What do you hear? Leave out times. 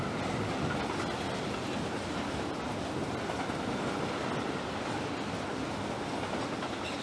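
Freight train hauled by a Siemens Vectron electric locomotive (E.193) passing close by, its open goods wagons rolling past with steady wheel-on-rail noise.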